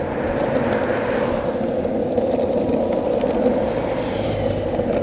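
Steady rushing noise of moving along a paved path, with light metallic jingling from a running Siberian husky's harness and leash.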